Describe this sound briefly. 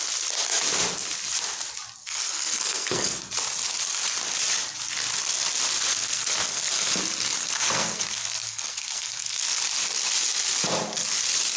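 Plastic shipping bags crinkling and rustling as they are handled, cut and pulled open, with scattered short crackles.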